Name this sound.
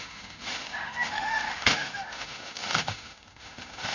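plastic packaging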